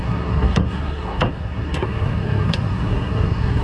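A knife knocks sharply against a cutting board a few times, irregularly, as mango is sliced, over a steady low rumble of road traffic.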